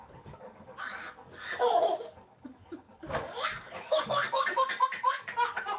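Toddler laughing: a couple of short laughs, then from about halfway in a long run of quick, repeated laughs.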